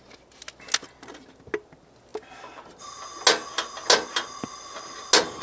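A two-burner propane camp stove being lit. Gas starts hissing a little past two and a half seconds in, then the igniter clicks sharply three times with smaller clicks between, and the burner keeps hissing steadily. A few light knocks and clicks come first as things are handled at the tailgate.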